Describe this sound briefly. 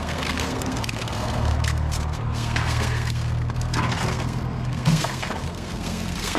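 Plastic bags rustling and crinkling while aluminium drink cans and glass bottles clink and knock together as they are handled and sorted, with many short sharp knocks throughout.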